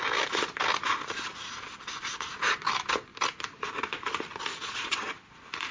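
Scissors cutting through a sheet of patterned designer paper: a run of irregular snips, with the paper rustling as it is turned and guided along the cut.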